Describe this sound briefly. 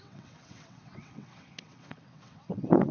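Footsteps on grass while walking.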